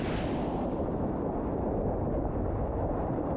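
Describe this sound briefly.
Whitewater rapids rushing, with a heavy rumble of wind and water on the microphone.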